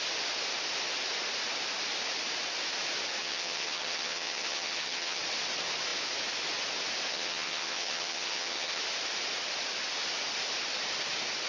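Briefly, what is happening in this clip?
Whitewater churning through a river hole: a loud, steady rushing with no breaks.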